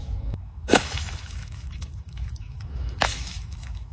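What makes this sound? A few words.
balloon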